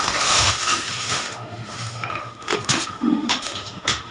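Kitchen handling noise: a rustle lasting about a second and a half, then four sharp clicks and knocks.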